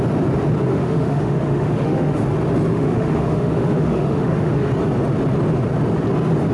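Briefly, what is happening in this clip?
Steady cabin noise of an Airbus A330-200 at cruise: a constant low roar of airflow and engines, with a steady hum underneath and no changes.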